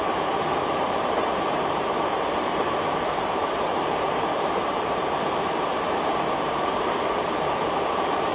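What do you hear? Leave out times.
Steady drone of an idling truck, unbroken and even in level.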